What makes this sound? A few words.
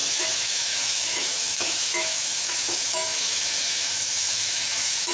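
frying pan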